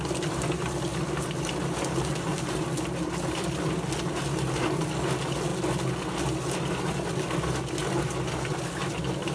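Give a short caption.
Drum-type chicken feather plucker running: a steady motor hum under a dense, irregular clatter of knocks and slaps as the spinning base throws the bird against the rubber plucking fingers.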